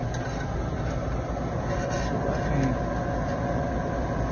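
Fisher Scientific Isotemp 1016D refrigerated circulating water bath running with a steady low hum from its refrigeration unit and circulator, with a few light clicks.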